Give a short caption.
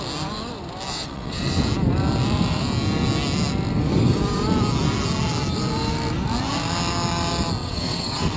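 Small two-stroke petrol engines of large-scale (1/5) RC off-road cars buzzing and revving on the track, several at once, their pitch rising and falling as they throttle up and back off.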